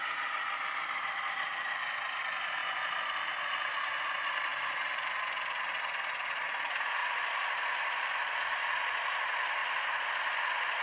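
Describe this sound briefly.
Soundtraxx Econami DCC sound decoder playing a Class 20 diesel engine sound through a Bachmann model locomotive's small speaker. The engine runs steadily under power.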